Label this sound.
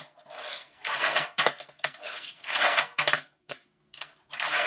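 fingerboard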